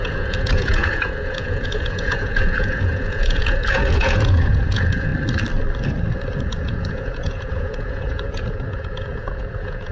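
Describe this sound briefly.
Bicycle rattling and clicking while being ridden, over a steady hum.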